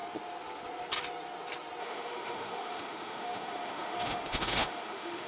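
Old wooden boards knocked and shifted on a folding workbench: a few light clicks, then a cluster of wooden knocks about four seconds in and one sharp click near the end, over a steady faint hum.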